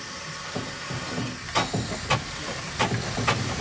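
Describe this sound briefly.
Steam donkey engine running under load as it hauls a log on its cable.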